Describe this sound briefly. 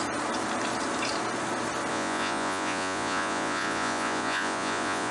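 Pot of spaghetti at a boil on an induction hob: a steady bubbling hiss with a low hum, and a handful of light pops and clicks.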